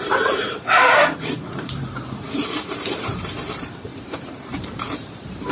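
Short hissing breaths and mouth sounds of a person eating 3x-spicy Korean instant noodles, the loudest about a second in.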